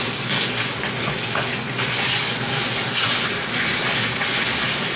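Loose sausage meat sizzling in hot oil in a cast iron skillet as it starts to render its fat, a steady hiss with a few sharp ticks as a spatula works it.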